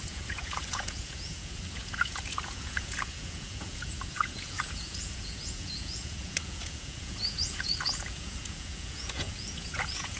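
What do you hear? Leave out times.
Outdoor ambience with a steady low rumble, scattered clicks and knocks, and birds chirping in short clusters of high notes.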